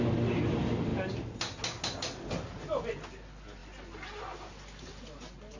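Traction motors of a 1936 Düwag tramcar humming at a steady low pitch inside the car, dying away about a second in. A quick run of sharp metallic clicks follows about one and a half seconds in, and the quieter rolling car and passengers' voices carry on after.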